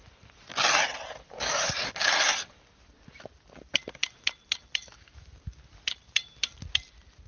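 Snowshoes scraping across snow and lake ice, two long rough scrapes about half a second in. Then a run of sharp clicks and taps on the ice, some with a brief ring.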